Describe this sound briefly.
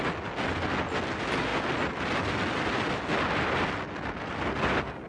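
Strong wind buffeting the microphone.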